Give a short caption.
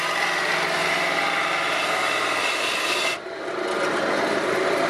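Woodturning gouge cutting into a wood blank spinning on a lathe: a steady rasping scrape as shavings peel off, broken by short gaps each time the tool comes off the wood.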